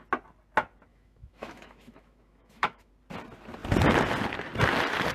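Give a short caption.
A few sharp taps and clicks.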